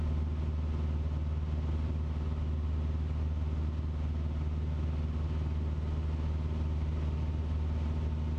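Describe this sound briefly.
Cessna 150's four-cylinder Continental O-200 engine and propeller droning steadily in flight, heard inside the cabin: a constant deep hum with no change in power.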